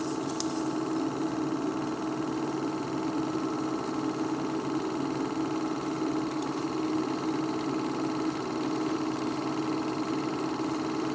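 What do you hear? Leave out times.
Film projector running, a steady mechanical whirr and clatter with a constant hum.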